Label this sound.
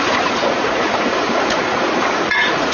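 stream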